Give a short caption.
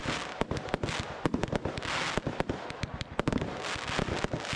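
Fireworks display: a dense, continuous barrage of bangs and crackling from aerial shells and cakes firing in quick succession.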